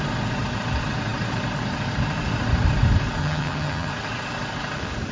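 A vehicle engine idling steadily, a low rumble.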